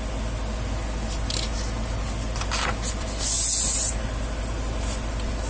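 Paper pages of a thin softcover booklet being handled and turned: a few soft rustles, then a louder swish of a page turning over about three seconds in.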